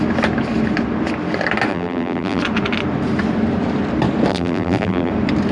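Scattered small clicks and knocks as a plastic motor-oil jug is handled with gloved hands, over a steady low background hum.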